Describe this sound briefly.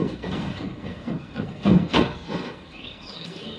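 Putty knife tapping and scraping against a small plastic putty cup and the gypsum ceiling: a handful of sharp clicks and scrapes.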